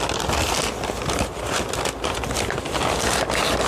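Brown paper takeout bag crinkling and rustling as its folded top is unfolded and opened by hand, with many irregular crackles.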